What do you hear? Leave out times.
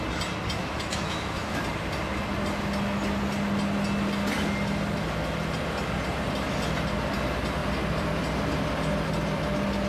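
Pacific Harbor Line low-emission switcher locomotive moving through the yard.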